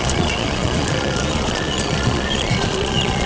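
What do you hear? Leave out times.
Hooves of a ridden horse moving over grass turf.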